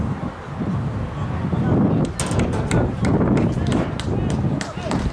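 Indistinct chatter of spectators in the stands, over a low rumble of wind on the microphone, with a few sharp clicks in the second half.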